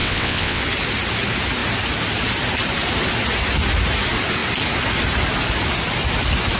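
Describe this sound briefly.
Steady tropical-storm rain falling, with a few brief low thumps scattered through it.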